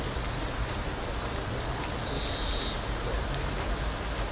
all the mornings of the ... - mar 10 2013 sun
Maribor, Slovenia, 10 March 2013